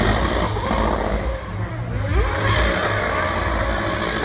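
2011 Williams Formula 1 car's V8 engine revving hard and accelerating, its pitch rising a little past halfway.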